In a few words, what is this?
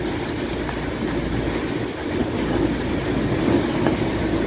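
wind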